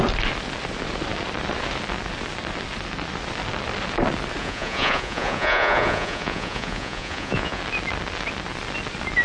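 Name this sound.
whistling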